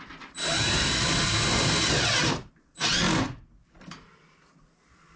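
Power drill driving a screw to mount an electrical junction box: a steady run of about two seconds, then a short burst about three seconds in.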